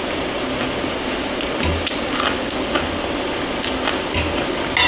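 Metal fork tapping and scraping against a ceramic plate while scooping fried rice: scattered light clinks, with the loudest cluster about five seconds in.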